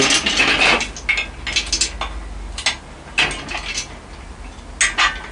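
Steel parts of an engine stand and its mounting bracket clanking and rattling as the bracket is secured: a scraping rattle in the first second, then a string of separate metal clicks and clinks.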